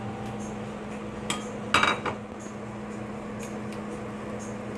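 Glass lid knocking against a stainless steel cooking pot: a light knock, then a louder clatter of clinks about two seconds in, over a steady low hum.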